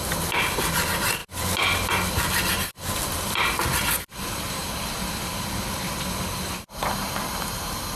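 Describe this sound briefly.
Food sizzling in a frying pan, heard in several short edited clips.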